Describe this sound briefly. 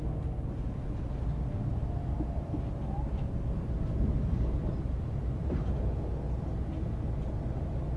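Cabin running noise of an 800 series Shinkansen train: a steady rumble with a faint motor whine that falls slowly as the train slows for its final stop.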